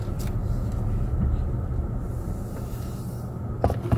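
Steady low rumble of a car's engine and tyres heard from inside the cabin while driving, with a quick run of sharp clicks or knocks near the end.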